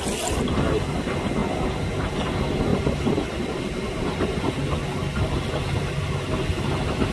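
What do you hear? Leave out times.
Boat engine running steadily under way on a lake, a low even hum over water and wind noise.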